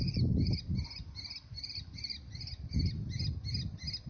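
Steady high chirping, about four chirps a second without a break, with low rumbling thumps on the microphone at the start and again near the end.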